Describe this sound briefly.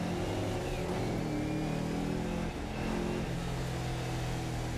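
A Nissan S13's engine heard from inside the cabin while drifting on track, its revs rising and falling over and over under hard throttle, with tyre squeal.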